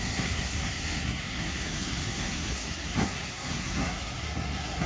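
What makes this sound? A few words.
steam train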